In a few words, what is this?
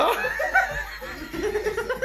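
laughter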